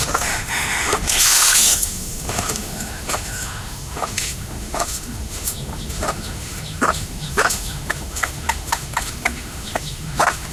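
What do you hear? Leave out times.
Chickens clucking faintly in the background.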